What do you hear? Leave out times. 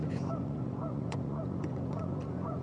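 A flock of geese honking over and over, over a steady low hum from the freighter's engines.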